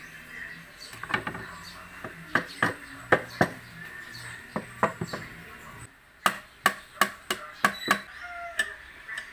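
Claw hammer striking a wooden shelf board to tap it into place in the rack frame: a dozen or more sharp knocks in irregular runs, the quickest run about two-thirds of the way in.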